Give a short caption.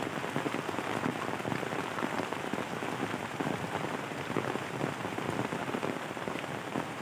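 Heavy rain falling on the leaves of trees and bamboo, a steady, dense hiss of countless drops.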